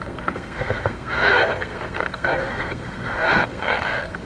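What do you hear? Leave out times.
Choppy water slapping against a kayak's hull in irregular swells, with wind on the microphone.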